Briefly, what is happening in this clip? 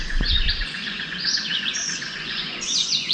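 Several songbirds chirping and singing throughout.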